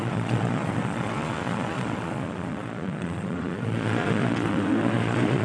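Steady road traffic noise with a heavy truck's engine running close by, cutting off abruptly about five and a half seconds in.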